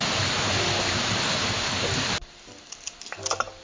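Steady rushing of a mountain stream, which cuts off abruptly about two and a half seconds in, leaving quiet with a few short snips of kitchen scissors cutting green onion.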